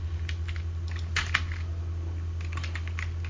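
Computer keyboard typing: irregular clusters of key clicks, over a steady low electrical hum.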